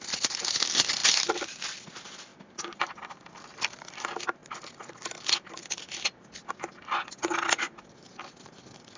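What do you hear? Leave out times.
A plastic gashapon capsule being handled and twisted open: a run of clicks, taps and scrapes from the hard plastic shell, mixed with crinkling and rustling of plastic wrap and a folded paper instruction sheet.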